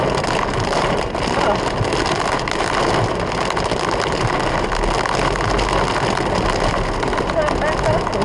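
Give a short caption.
Heavy rain drumming on a car's roof and windscreen, heard from inside the cabin as a dense, steady patter of countless drops.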